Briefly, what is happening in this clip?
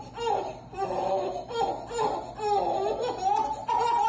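A baby laughing in high-pitched giggles, one after another.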